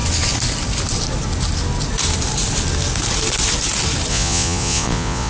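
Dry leaves and twigs on the ground crackling and snapping as they are stepped on and disturbed, with a sharp snap about two seconds in and a smaller one near the end.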